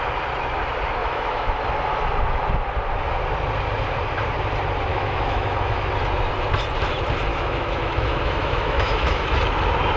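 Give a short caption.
Class 47 diesel-electric locomotive 47712, its Sulzer twelve-cylinder engine running with a steady drone as it approaches hauling coaches, growing steadily louder until it draws level.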